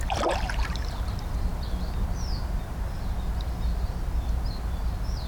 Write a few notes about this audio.
05:00 Berlin Buch, Lietzengraben - wetland ambience